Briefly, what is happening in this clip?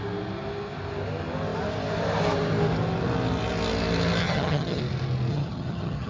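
Pure stock race cars running laps on a dirt oval, their engines rising and falling in pitch as they go round.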